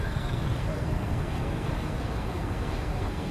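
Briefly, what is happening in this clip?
Outdoor background with a steady low rumble and a few faint chirps.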